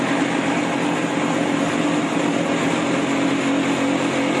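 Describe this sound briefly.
QT4-26 concrete block making machine running: a loud, continuous mechanical rattle and hum.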